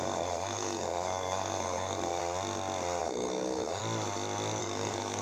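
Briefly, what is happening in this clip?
Two-stroke chainsaw running continuously while cutting into an areca palm stump at ground level, its engine pitch wavering up and down under load, with a couple of brief dips.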